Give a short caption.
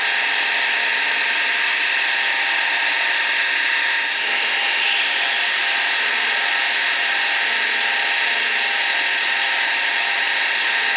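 Vertical milling machine spindle running steadily under load while a drill bores 3/8-inch holes in a metal part: a constant whining hum made of several steady tones.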